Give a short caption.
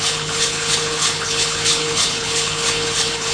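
Skywalker drum coffee roaster running mid-roast, a steady machine hum and fan hiss with a faint regular pulse from the turning drum. First crack has not yet started.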